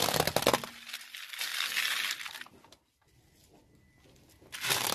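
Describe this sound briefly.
Aluminium foil tray and bead necklaces crushed under a car tyre.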